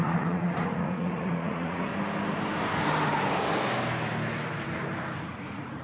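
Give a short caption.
Cars lapping a race track, several engine notes overlapping and rising and falling as the drivers accelerate, shift and lift off.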